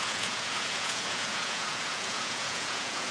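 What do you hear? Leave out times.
Several model railway trains running around the layout: a steady rushing whir of small electric motors and wheels on the metal track.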